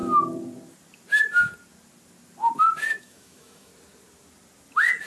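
A dog chewing a squeaky toy: short, high squeaks in four quick groups, some coming in pairs as the toy is squeezed and released.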